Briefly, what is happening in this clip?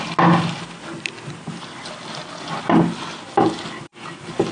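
Hand-turned meat mincer grinding chopped onion.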